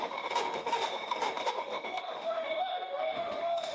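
Several sharp metallic clanks of armour and steel weapons striking in the first half, with loud shouting from the crowd and fighters over them, the shouting strongest in the second half.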